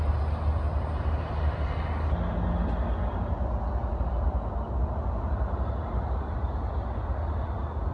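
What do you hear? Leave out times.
Steady outdoor background noise dominated by a fluttering low rumble, with no distinct event standing out.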